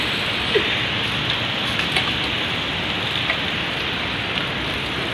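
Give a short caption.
Steady rushing noise of wind and bicycle tyres on the road, picked up by a phone microphone on a moving bicycle.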